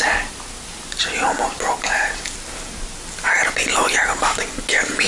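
A man whispering in short, broken phrases; the words are not clear.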